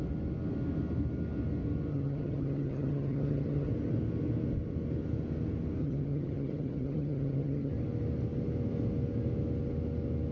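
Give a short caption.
Boeing 737-800's CFM56-7B turbofan engines at takeoff thrust, heard inside the cabin over the wing: a loud, steady rumble through the takeoff roll, liftoff and initial climb.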